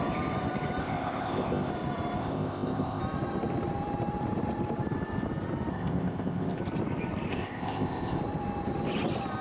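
Electric go-kart running at speed: a steady electric-motor whine whose pitch rises and falls a little with speed, over a rough rumble of tyres and track noise.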